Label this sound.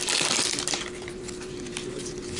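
card pack wrapper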